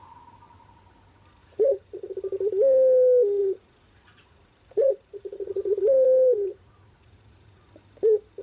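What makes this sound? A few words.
dove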